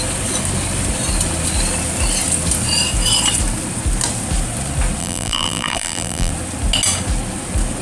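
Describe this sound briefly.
Shrimp and vegetable stir-fry sizzling in a stainless steel wok as cornstarch is stirred into the sauce.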